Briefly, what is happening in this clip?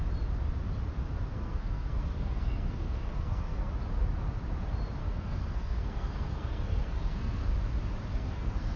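Steady background ambience with a low rumble and faint scattered chirps.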